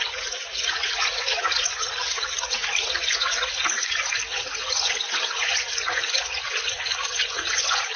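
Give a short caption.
Thin streams of water pouring from bamboo spouts into a small pond: a continuous trickling splash with many small drips and plops.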